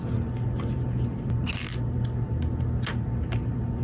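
Paper and card being handled on a table: a short rustle a little under two seconds in, a single sharp click about a second later, and a few faint ticks, over a steady low hum.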